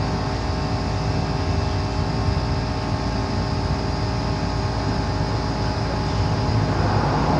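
Steady low background rumble with a faint hum of several steady tones, slightly louder near the end; no tool strikes or ratcheting stand out.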